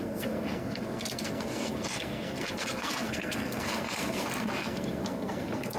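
Close-up eating sounds: chewing and wet mouth clicks, with a spoon scraping sauce from a small cup, over a steady low hum.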